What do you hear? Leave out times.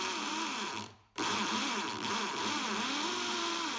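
Electric drill driving a hole saw through the plastic wall of a bucket, running in loud stretches with a brief break, its pitch wavering as the teeth bite.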